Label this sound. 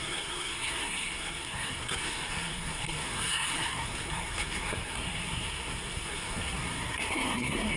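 jet ski engine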